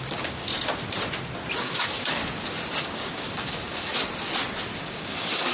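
Pet rats scrambling about a wire cage: scattered light clicks and scratches of claws on wire and plastic, with a louder rustling scramble near the end.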